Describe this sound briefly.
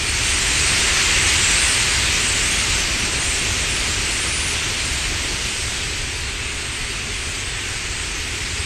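Rushing whoosh of thousands of wingbeats from a murmurating flock of starlings passing overhead, swelling and fading in slow surges as the flock wheels closer and away.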